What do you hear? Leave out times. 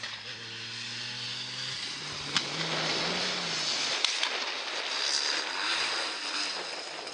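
Rally car engine at full effort, its pitch climbing and dropping repeatedly as it changes gear, over a loud rush of tyre and road noise.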